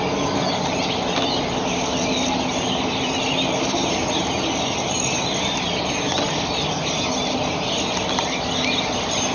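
A flock of redwings calling, many small high notes scattered over a steady low background hum, with one slightly louder note about five seconds in.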